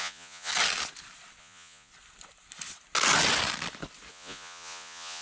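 Rough rustling and scuffing as a winter boot is pulled off and handled: three short swishes, the loudest about three seconds in, with quieter shuffling between.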